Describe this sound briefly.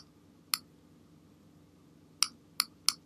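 About seven short, sharp computer mouse clicks, spaced unevenly, while a keyframe curve is being adjusted in editing software. Between the clicks there is only faint room tone.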